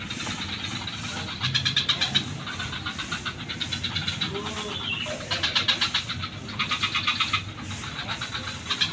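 Frogs calling: repeated bouts of rapid clicking pulses, each just under a second long, four bouts a few seconds apart over a steady low background.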